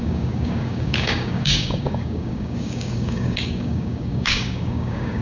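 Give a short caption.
A glass tumbler clicking and knocking as a man drinks from it in both hands: four short, sharp clicks.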